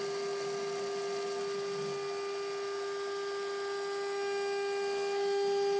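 CNC router spindle running at speed while its cutter mills an acrylic sheet: a steady, high-pitched whine over cutting noise. It grows a little louder about five and a half seconds in.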